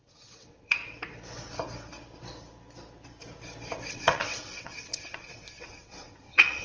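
Wooden rolling pin rolling out paratha dough on a flour-dusted wooden worktop. A rough rubbing is heard as the pin is pushed back and forth, with a few light knocks. It starts about half a second in.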